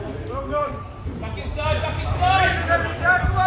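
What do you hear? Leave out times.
Players' voices calling out across a football pitch, with a few ball kicks.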